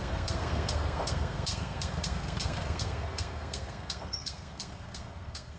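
Small diesel switcher locomotive's engine rumbling low as it slowly pulls a passenger car away, the sound fading as it goes. A sharp high ticking, about three a second, keeps on steadily throughout.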